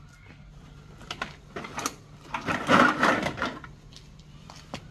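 Scrap and a sack being handled: scattered clicks and rattles, with a louder crinkling rustle about three seconds in.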